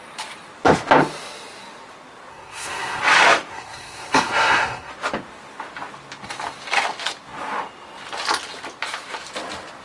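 Two sharp knocks about a second in as items are set down on a plastic potting tray. Then hands scoop and rustle loose compost, scraping it across the tray and into a small plant pot in several uneven bursts.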